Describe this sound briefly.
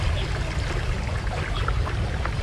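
Small tour boat under way on a calm canal: a steady low rumble with water rushing and splashing along the hull.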